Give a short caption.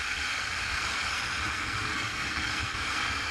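Steady wind rush and rumble on a motorcycle rider's helmet camera at highway speed, with the bike's engine running underneath as a faint steady hum that shifts slowly in pitch.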